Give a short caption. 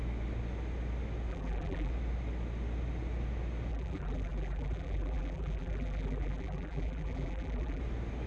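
Robin DR400-180's four-cylinder Lycoming O-360 engine and propeller droning steadily inside the cabin on final approach, with a haze of airflow noise.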